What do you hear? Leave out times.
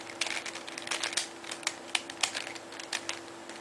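Square-1 puzzle turned by hand.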